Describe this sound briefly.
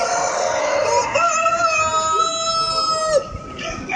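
Several roosters crowing, long crows overlapping one after another.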